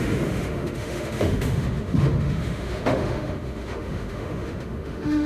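Loaded ballast hopper cars of a CSX freight train rolling past, with a steady low rumble and a few sharp wheel clicks over the rail joints.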